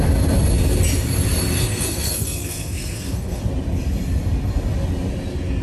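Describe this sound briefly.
Norfolk Southern freight train cars rolling past with a steady rumble of wheels on rail, broken several times by high-pitched wheel squeal.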